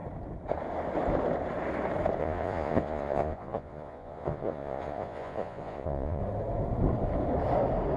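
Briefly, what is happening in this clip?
Off-road 4x4 SUVs driving through water and wet snow: a steady rushing and splashing of water.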